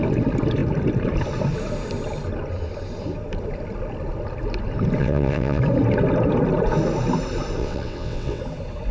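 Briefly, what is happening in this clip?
Underwater sound of scuba divers breathing through regulators, with surges of exhaled bubbles rushing and gurgling several times.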